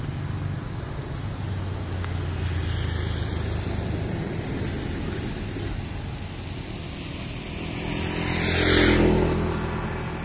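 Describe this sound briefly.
Motor vehicles driving past on the road, their engines humming.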